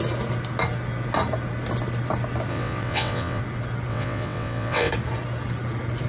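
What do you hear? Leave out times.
A plate and silicone spatula knocking against the rim of a metal cooking pot as small chhana dough balls are pushed off into it: four sharp knocks.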